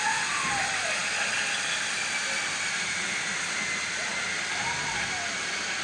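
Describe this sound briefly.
People's voices talking over a steady hiss and a high whine that wavers in pitch.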